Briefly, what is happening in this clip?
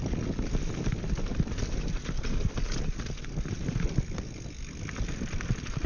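Mountain bike descending a dirt forest trail: a continuous loud rumble of tyres on dirt and wind on the microphone, with constant clatter and rattle from the bike over roots and rocks.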